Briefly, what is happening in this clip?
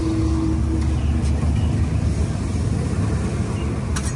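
Steady low rumble of road traffic.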